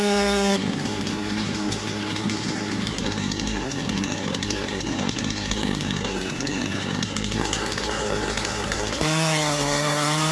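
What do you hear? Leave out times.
Stihl two-stroke chainsaw running and cutting wood, revving up and falling back toward idle several times, its pitch gliding down as the throttle is released. The sound cuts off abruptly in places.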